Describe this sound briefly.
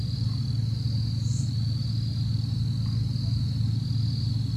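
Crickets trilling steadily in one continuous high-pitched chorus over a steady low hum.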